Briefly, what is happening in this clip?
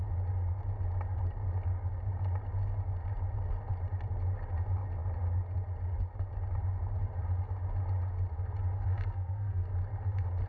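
Bicycle riding on a wet concrete path, heard through a handlebar-mounted GoPro Hero 4.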